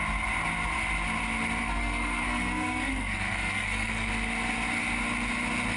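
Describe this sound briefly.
Race car engine heard onboard at racing speed, its note climbing and stepping down repeatedly through gear changes, under a steady rush of wind over the microphone.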